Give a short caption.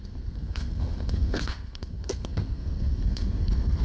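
Wood campfire crackling: about ten sharp, irregular pops from the burning logs over a low rumble.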